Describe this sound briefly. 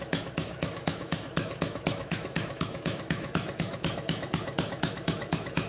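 Model vacuum (flame-licker) engine running, a fast even ticking from its moving parts with each turn of the flywheel.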